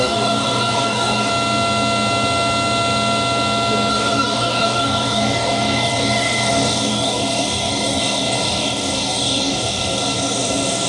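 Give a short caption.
Table saw running with a dust collector humming underneath, the blade ripping an oak board.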